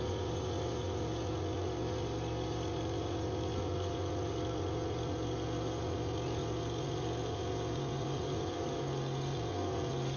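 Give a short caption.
1987 Wood-Mizer LT40 portable bandsaw mill running steadily, its engine and band blade sawing lengthwise through a maple log.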